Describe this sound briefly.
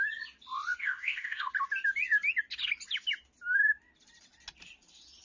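White-rumped shama (murai batu) singing in an agitated, worked-up state: fast, varied phrases of rapid up-and-down whistled notes, broken by a few short pauses.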